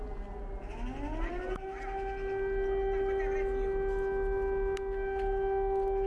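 Civil defense air raid siren sounding an alert across the city. Its pitch winds up again about a second in, then holds one steady wailing note.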